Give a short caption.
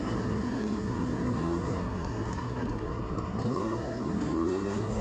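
1986 Honda CR500's two-stroke single-cylinder engine running hard in a motocross race, its pitch rising and falling again and again as the throttle opens and shuts through the gears, over a steady rush of noise.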